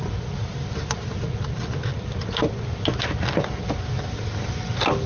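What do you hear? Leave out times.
Irregular sharp clicks and knocks of a plastic thermostat housing and its hose connection being worked loose and pulled off a Ford 4.0L V6 engine.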